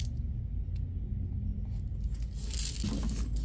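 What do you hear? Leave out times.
Plastic scent-bead bottles being handled.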